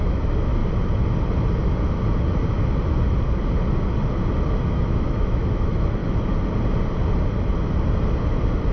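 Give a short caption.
Steady road noise of a car at highway speed, heard from inside the cabin: a constant low rumble of tyres and engine with no breaks.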